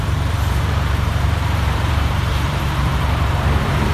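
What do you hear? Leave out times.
Wright StreetLite single-deck bus's Daimler diesel engine, heard from inside the passenger saloon: a steady low drone as the bus runs.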